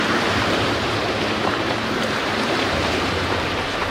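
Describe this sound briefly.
Small waves lapping gently against shoreline boulders: a soft, steady wash of water over a faint low rumble.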